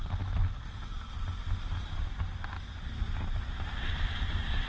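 BMW R1200 GS Adventure boxer-twin engine running while the bike rides a dirt track, with wind buffeting the microphone and a few scattered ticks; the hiss grows brighter about four seconds in.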